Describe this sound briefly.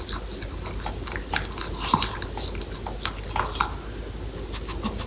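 Maltese dog eating from its bowl: irregular crunching and chewing of its food, in many small clicks.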